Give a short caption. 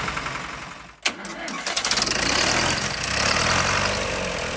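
Nuffield tractor's four-cylinder diesel engine running.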